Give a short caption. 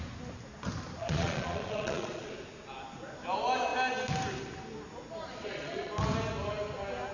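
Basketballs bouncing on a hardwood gym floor: about five sharp thuds at irregular intervals, each ringing on in the hall's echo, with people's voices calling out between them.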